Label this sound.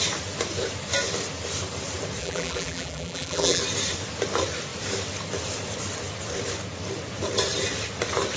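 stirring pot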